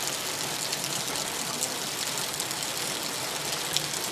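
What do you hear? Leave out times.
Steady rain falling.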